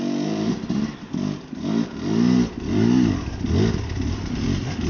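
Enduro dirt bike engine revving up and dropping back over and over, the rider working the throttle in short blips while climbing over rock.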